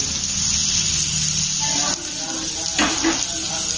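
Chopped onions sizzling steadily in hot oil in a steel kadai, frying toward golden, with a short knock about three seconds in.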